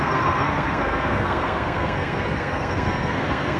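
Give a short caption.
Steady outdoor rumble of distant engines and traffic.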